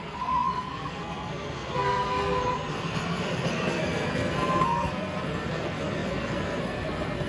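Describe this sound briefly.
DART light rail train (Kinkisharyo light rail vehicle) pulling out of the station: the steady rumble of the cars and wheels on the rails.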